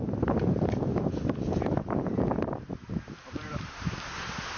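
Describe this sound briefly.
Wind buffeting the microphone in a choppy low rumble.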